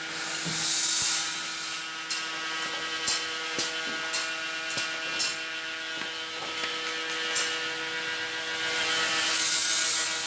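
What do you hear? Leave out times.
Seamless uPVC profile welding machine running with a steady hum.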